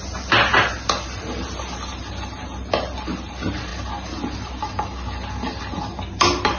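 Wooden spatula scraping and knocking against a nonstick kadai while spreading melted butter around the pan, with a few sharp knocks about half a second in and a cluster of them near the end.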